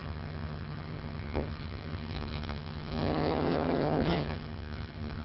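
A door being closed: about a second of sliding noise that ends in a sharp knock as it shuts.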